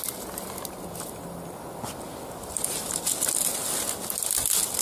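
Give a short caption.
Dry twigs crackling and snapping as they are broken and laid onto a fire lay: a few single sharp snaps.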